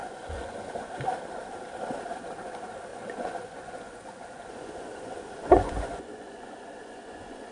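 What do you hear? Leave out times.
Underwater ambience picked up by a camera in its waterproof housing.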